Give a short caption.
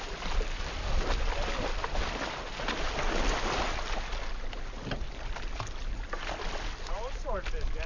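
Wind buffeting the microphone over water splashing and sloshing against a boat's hull.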